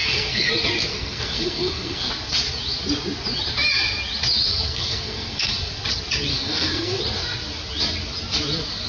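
Woodland ambience with small birds chirping in short, high, falling calls, a few sharp clicks, and a steady low background hum of outdoor noise.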